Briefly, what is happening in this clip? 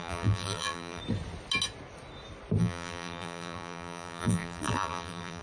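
Plates and a serving fork clinking and knocking as food is served at a table: a dozen or so separate taps and clicks.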